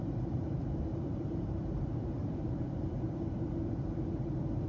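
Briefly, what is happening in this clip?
Steady cabin noise inside a Boeing 737-800 in flight: an even low rumble of engines and airflow, heard from a window seat.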